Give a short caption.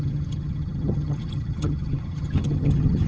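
Wind buffeting the microphone, with a low rumble and water lapping at a small boat's hull.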